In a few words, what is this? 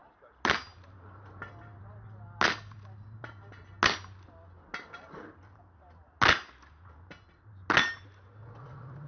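rifle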